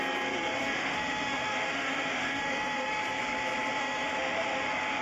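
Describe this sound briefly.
Flex-shaft drain cleaning machine running at high speed, spinning its cutting head against roots in a concrete sewer line.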